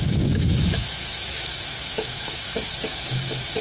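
Sliced onions, green chillies and curry leaves frying in oil in a kadai: a steady sizzle with scattered small pops. There is a brief low rumble in the first second.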